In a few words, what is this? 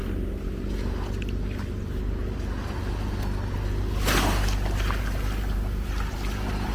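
ocean waves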